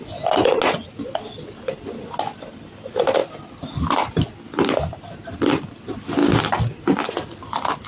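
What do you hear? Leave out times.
Pieces of baked-clay cup coated in a white paste being bitten and chewed close to the microphone, with irregular sharp crunches throughout.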